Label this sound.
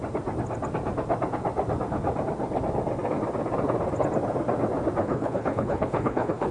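steam locomotive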